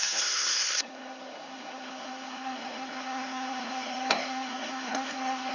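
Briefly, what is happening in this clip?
MIG welder laying a bead on a steel wheel-bearing race in an aluminum hub.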